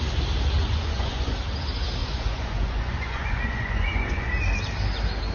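Steady background noise with a low rumble, and a few faint bird chirps about three and a half to four and a half seconds in.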